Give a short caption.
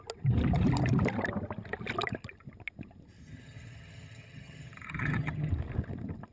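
Underwater sound of a diver's descent: churning bubbles right after the entry into the water.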